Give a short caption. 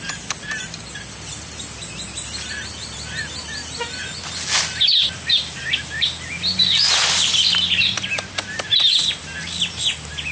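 Birds chirping over a steady high-pitched whine, with a few sharp knocks of a digging blade striking the soil.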